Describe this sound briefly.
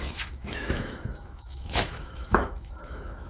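Hands working a raw chicken thigh on a plastic cutting board: wet tearing and pulling of meat and skin, broken by a few short sharp knocks on the board.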